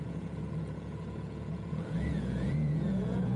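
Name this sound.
motorcycle engine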